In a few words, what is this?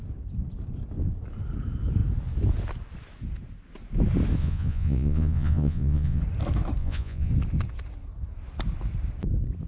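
footsteps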